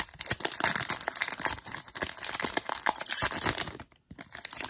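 Foil wrapper of a Pokémon trading-card booster pack crinkling and crackling as the opened pack is handled and the cards are drawn out; the crackling dies away about four seconds in.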